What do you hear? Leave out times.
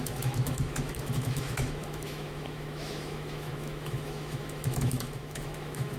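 Typing on a computer keyboard: irregular clusters of key clicks, over a steady low hum.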